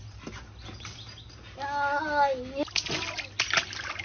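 Water sloshing and trickling in an inflatable paddling pool. About two seconds in, a single drawn-out voiced call lasts about a second and dips in pitch at the end.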